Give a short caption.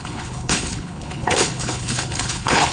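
Boxed milk carton being handled while a child drinks from it.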